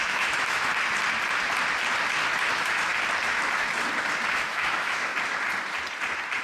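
Audience applauding, breaking out all at once and fading away near the end.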